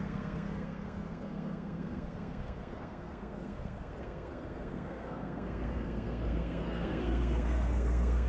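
Wind rushing over the microphone of a camera on a moving bicycle, with road traffic noise. A bus's low engine rumble grows louder in the last few seconds as it approaches.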